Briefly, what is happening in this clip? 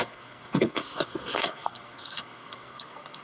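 A 2013-14 Upper Deck Ultimate hockey card box being opened and its plastic-wrapped pack pulled out: irregular sharp crackles and rustles of cardboard and plastic wrap, in bunches with short gaps between.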